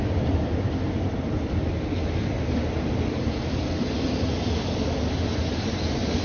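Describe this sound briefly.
Diesel-hauled passenger train moving past the platform: a steady low engine rumble and rolling wheels.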